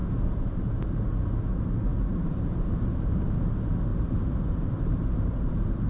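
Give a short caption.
Dacia Jogger's 1.0-litre three-cylinder turbo petrol engine and tyre and road noise heard from inside the cabin while driving, a steady low drone.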